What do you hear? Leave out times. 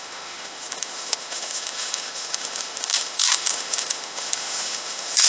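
Small campfire of freshly lit kindling crackling.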